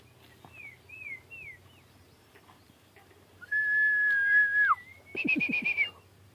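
Whistling: a few faint short chirping notes, then about three and a half seconds in one long steady whistled note that drops away at its end, followed by a quick warbling trill.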